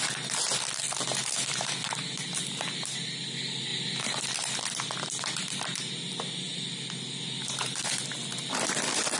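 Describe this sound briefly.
Crinkly plastic snack wrappers and biscuit packets crackling as they are handled, in irregular bursts.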